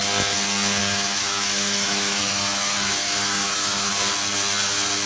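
Large Tesla coil firing, its sparks arcing into the air with a loud, steady electric buzz.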